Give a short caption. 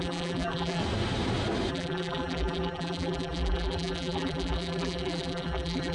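Shay geared steam locomotive train on the move, heard from aboard a passenger car: a rumble and rattle of the cars running on the rail.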